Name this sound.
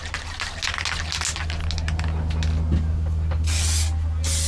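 spray can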